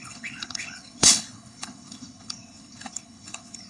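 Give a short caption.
Small birds chirping in bursts, with scattered sharp clicks and crunches from eating grilled corn on the cob, over a faint steady high whine.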